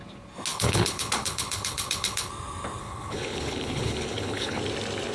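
Gas stove burner igniter clicking rapidly, about nine clicks a second for under two seconds, as the burner knob is turned; the burner then lights and a steady hiss of the gas flame follows.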